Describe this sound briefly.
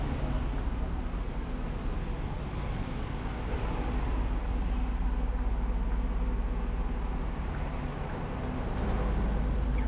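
Steady rumble of nearby road traffic.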